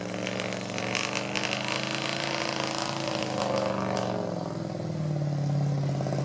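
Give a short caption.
Off-road vehicle engines revving hard while driving through deep mud and water, the pitch rising and falling as the throttle is worked.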